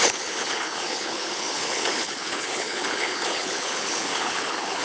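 1/10-scale electric radio-control oval trucks with 17.5-turn brushless motors running laps: a steady high whine and hiss, a little louder in the first moment.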